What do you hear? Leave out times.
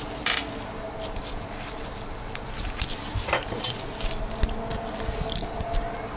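Small metal parts clicking and clinking as they are handled and set down, in scattered sharp taps with quiet between and a few louder knocks.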